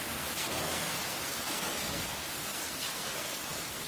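The paddle steamer Maid of the Loch's port paddle wheel turning astern, its floats churning water and throwing spray inside the paddle box. The result is a steady, dense rush of splashing water.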